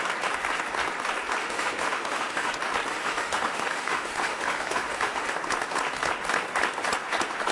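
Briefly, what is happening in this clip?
Audience applause: many people clapping hands together, dense and steady.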